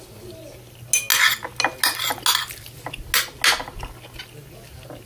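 Metal spoon clinking and scraping against a ceramic plate while scooping rice: several sharp clinks in quick succession, starting about half a second in and stopping about three and a half seconds in.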